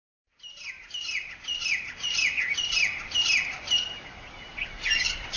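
A bird calling in a quick series of short, downward-sweeping notes, about three a second, starting about half a second in after a silent start.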